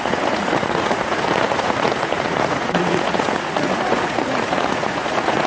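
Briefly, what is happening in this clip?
Steady rain falling on the street and parked cars, an even patter of drops with no let-up.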